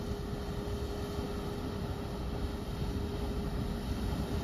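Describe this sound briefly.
Cruise ferry Silja Serenade passing close by, its machinery giving a steady low rumble with a constant hum. The rumble grows louder as the ship draws near.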